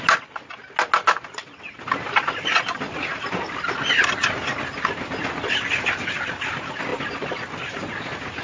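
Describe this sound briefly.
Chickens clucking.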